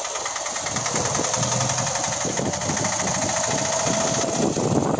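Engine of a slow-moving road vehicle running steadily, heard from on board, with road noise.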